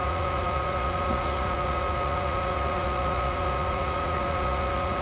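Steady electrical hum with a few thin, constant whining tones above it, unchanging throughout.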